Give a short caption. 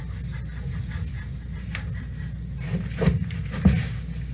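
Donkey sighing: heavy breathy exhalations.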